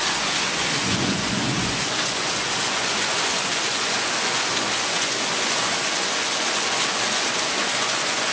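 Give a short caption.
Heavy rain pouring steadily onto muddy ground, puddles and leaves, with water streaming off a roof edge and splashing into a puddle.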